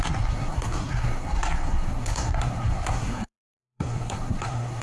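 Irregular clicks of a computer keyboard and mouse, about two a second, over a steady low hum. The sound drops out completely for about half a second a little past three seconds in.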